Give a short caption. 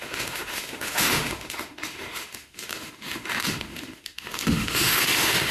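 Gift wrapping paper crinkling and tearing in repeated rustling bursts as a present is unwrapped.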